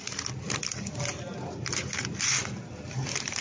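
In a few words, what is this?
plastic bag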